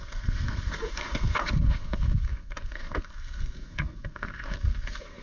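A hiker's footsteps while walking, as irregular sharp taps about every half second to a second, over a low rumble and rustle of movement and wind on the microphone.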